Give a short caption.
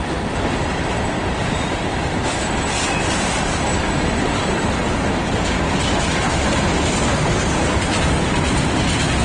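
Cars of a long CSX manifest freight train rolling steadily past, steel wheels running over the rails in a continuous loud clatter.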